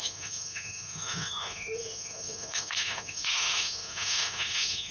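Insects buzzing outdoors with a steady, unbroken high-pitched drone, broken by a few short rustles and clicks.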